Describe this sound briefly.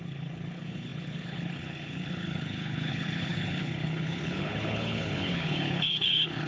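Motorcycle loader rickshaw's small engine running steadily, growing louder as it comes closer.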